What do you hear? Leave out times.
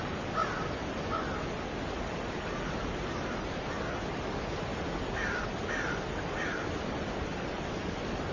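A flock of birds calling in short, harsh calls.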